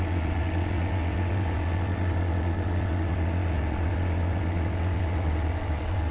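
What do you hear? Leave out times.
Honda Monkey's single-cylinder four-stroke engine running steadily under way.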